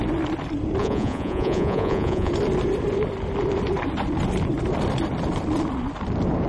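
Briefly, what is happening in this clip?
Mountain bike descending a dirt and gravel trail, heard from a helmet camera: wind rumble on the microphone, tyres on loose ground and the bike rattling, with a wavering hum throughout.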